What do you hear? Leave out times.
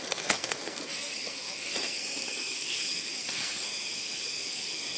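Forest ambience: a steady high insect drone.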